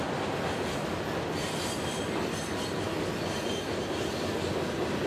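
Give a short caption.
Freight train of loaded centerbeam lumber flatcars rolling past: a steady rumble and clatter of steel wheels on rail, with a few brief, faint wheel squeals.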